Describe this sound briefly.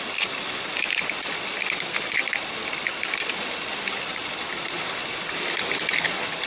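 Scattered light clicks and taps of metal on metal as a Siku Magirus Deutz die-cast concrete mixer's chassis is handled and worked at with a small metal tool.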